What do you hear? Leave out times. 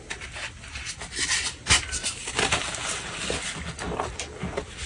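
Dyed dark blue BSN gym chalk being crumbled and crushed by hand: a continuous crackly crunching full of small sharp cracks.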